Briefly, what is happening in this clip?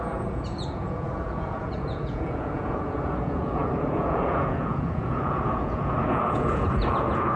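An aircraft flying over.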